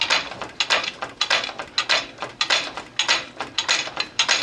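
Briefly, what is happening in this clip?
A jack being pumped to lift the rear suspension arm and compress the new coil spring.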